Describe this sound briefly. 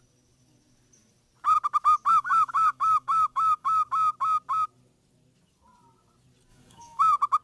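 Zebra dove (perkutut) singing.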